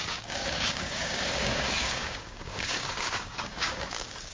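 Crushed stone gravel crunching and scraping under a shovel, in irregular short strokes, as it is worked into the hollow cells of concrete wall blocks.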